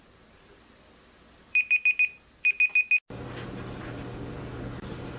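Countdown timer alarm on an Android device going off: two quick bursts of about five short, high beeps each, signalling that the laundry time is up. It stops abruptly and is followed by a steady low hum.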